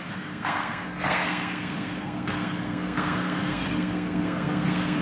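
Hockey skates scraping and carving on the ice in several hissing bursts as players battle along the boards. Under them runs a steady low hum from the rink.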